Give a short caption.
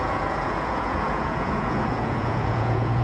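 JR Shikoku 1000 series single diesel railcar pulling away.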